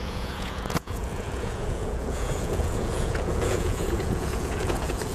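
Low diesel rumble of a MAZ-105 articulated city bus pulling up to a stop, with street noise and wind on the microphone. The sound briefly cuts out about half a second in.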